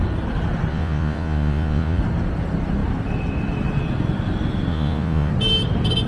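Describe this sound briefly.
Busy city street traffic: a steady rumble of engines and road noise, with motorbike and car horns honking again and again.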